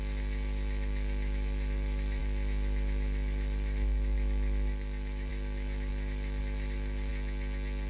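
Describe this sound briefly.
Steady electrical mains hum.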